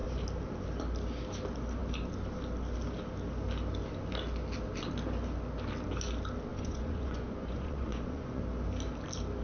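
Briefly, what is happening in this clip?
A person chewing and biting into a White Castle slider close to the microphone, with short mouth clicks scattered throughout, over a steady low hum.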